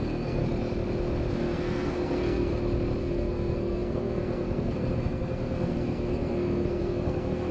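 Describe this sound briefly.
Motorbike engine running at a steady speed during a ride: an even engine hum over a rough low rumble.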